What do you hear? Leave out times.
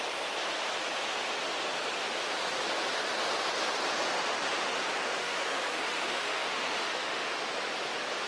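Ocean surf washing onto the beach.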